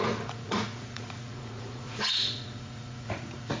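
Knocks and clunks of the Rotovac 360i's cleaning head being worked off the machine, then one short, loud squeak about two seconds in, over a steady electrical hum.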